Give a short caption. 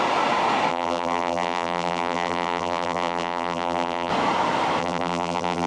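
A white high-speed multiple-unit train passing at speed.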